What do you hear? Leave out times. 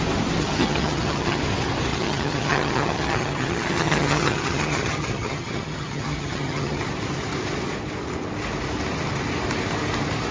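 A 10 hp plastic dust cleaner machine running.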